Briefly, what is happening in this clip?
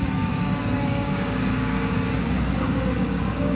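2016 Komatsu PC138US-10 hydraulic excavator's diesel engine running steadily.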